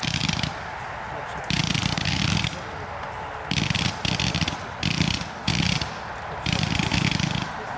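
Kometa P7969 fireworks cake firing a rapid, unbroken stream of small shots in a fan: a steady rattling fizz that swells into louder bursts about once a second.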